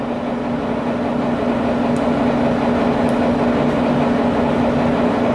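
A steady mechanical hum with a constant low tone, with two faint ticks in the middle.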